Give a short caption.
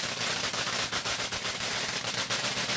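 Fuel altered drag car's supercharged engine running its pit warm-up: a loud, rapid crackling idle.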